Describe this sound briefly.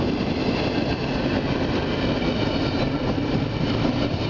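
Double-stack container freight train rolling past: a steady loud rumble and rattle of the well cars' wheels on the rails.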